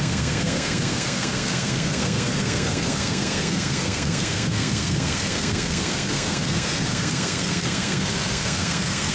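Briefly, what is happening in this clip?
Thunder rumbling on and off over steady rain from a thunderstorm.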